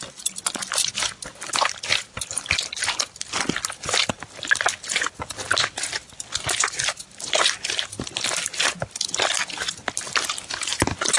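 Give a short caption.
Hands pressing and kneading a large mass of slime.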